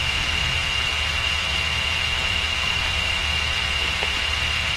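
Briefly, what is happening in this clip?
Room tone of the recording: a steady low electrical hum with a faint even hiss.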